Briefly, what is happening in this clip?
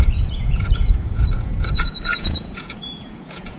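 Wild songbirds chirping and calling.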